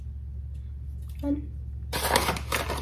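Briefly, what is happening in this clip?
Coffee scoop scraping and tapping as ground coffee is spooned into a coffee maker's brew basket, in bursts of clicking and scraping separated by short pauses.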